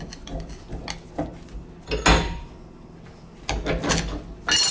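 Old bench vise being worked by hand: light clicks as the handle turns the screw, then three louder metal clanks and scrapes, the handle bar sliding through the screw to its stop and steel against the jaws, the last ringing briefly.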